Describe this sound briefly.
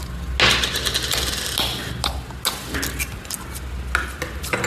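Thin clear plastic slime container clicking and crackling as it is opened and squeezed to push out yellow slime.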